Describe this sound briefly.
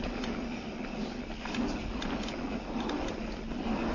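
Mountain bike rolling downhill on a dirt and gravel singletrack: constant tyre noise with rattles and knocks from the bike over bumps.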